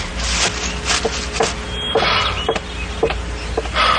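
A string of footsteps, one about every half second, over a backyard ambience of insects with a faint bird chirp.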